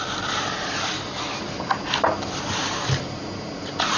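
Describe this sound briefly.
Rustling and scraping of stiff album pages handled and turned by hand.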